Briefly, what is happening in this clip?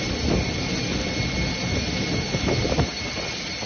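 Jet engines of a flydubai Boeing 737 running as it moves through deep floodwater in heavy rain: a steady high whine over a continuous loud roar of noise.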